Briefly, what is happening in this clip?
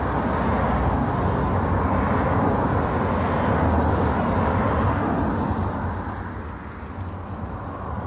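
Cars going by on a highway.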